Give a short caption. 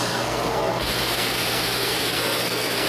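Vacuum cleaner running with a Wessel-Werk RD285 floor nozzle, sucking up pet hair, flour, cereal and cat litter: a steady motor hum under a loud rush of air.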